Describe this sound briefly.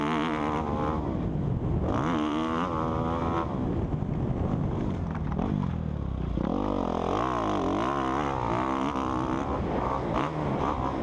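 Motocross dirt bike engine revving hard and easing off again and again, its pitch climbing and falling as the throttle is worked through the track's corners and straights.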